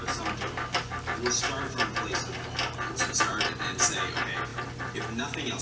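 Single tattoo needle stirring ink in a small plastic ink cap: a run of quick light clicks and scrapes, over a steady low hum.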